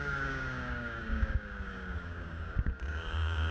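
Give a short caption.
Racing kart engine recorded on board at close range, running hard; its pitch climbs as the kart accelerates and drops as it slows for corners, several times over.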